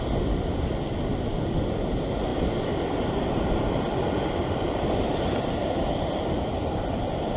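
Ocean surf washing and foaming over coastal rocks, a steady rush with no distinct breaks.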